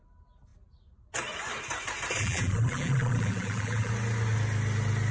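Holden Commodore VZ six-cylinder engine cranked by its starter, started by pressing the starter relay closed by hand to get round an ECU that fails to ground the relay. After about a second and a half of quiet it cranks for about a second, catches, revs up briefly and settles into a steady idle.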